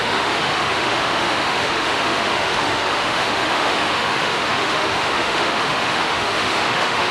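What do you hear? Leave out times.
Ducklings pecking dry feed off the floor of a stainless steel bowl, a dense continuous patter.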